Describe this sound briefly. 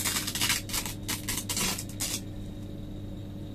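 Fastenings on a fursuit head's detachable neck piece being pulled apart: three spells of short, rasping rips.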